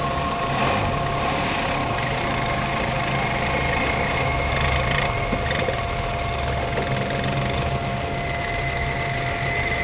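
ATV engine running as the quad drives through a rocky creek, with water rushing and splashing around it. A steady high tone sits under the noise.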